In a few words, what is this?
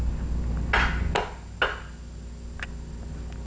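footsteps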